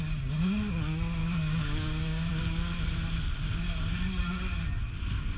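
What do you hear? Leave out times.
1989 Suzuki RM125's single-cylinder two-stroke engine, heard onboard, running hard at high revs. Its pitch falls back and climbs again several times as the throttle is shut and reopened around the track's corners and jumps. A steady rushing noise runs underneath.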